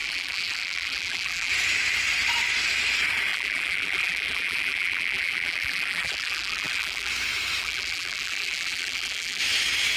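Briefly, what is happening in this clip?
Battery-powered TrackMaster toy train engines running together on plastic track: a steady whir of their small motors and gearboxes.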